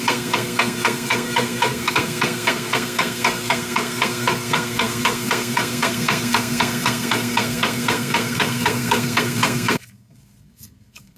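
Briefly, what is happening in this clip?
Electric snow cone ice shaver running.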